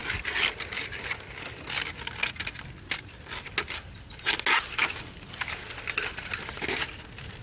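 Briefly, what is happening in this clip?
Woven bamboo fish traps being handled and fitted together on dry grass: faint, irregular rustling and crackling, with a few sharper scrapes.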